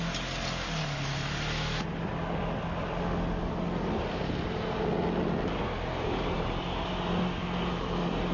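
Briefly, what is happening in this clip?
Polaris Ranger Northstar side-by-side on rubber snow tracks driving through snow: its engine runs with its pitch rising and falling as the throttle changes, over a dense rumble of engine and track noise.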